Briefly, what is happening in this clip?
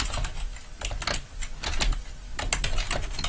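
Typing on a computer keyboard: quick, irregular key clicks.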